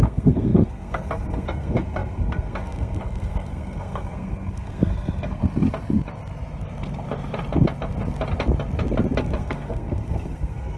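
Mini excavator's diesel engine running steadily, with a cluster of loud knocks near the start and scattered clanks later.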